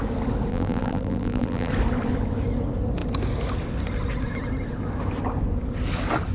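Wind rumbling on the microphone over a steady low engine drone, with a short rustle about five and a half seconds in.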